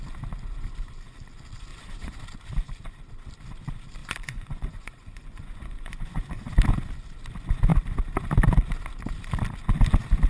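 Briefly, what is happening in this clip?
Mountain bike riding fast down a rocky, rutted dirt track: tyres rumbling over stones and dirt with repeated knocks and rattles as the bike hits rocks, over a rush of wind on the microphone.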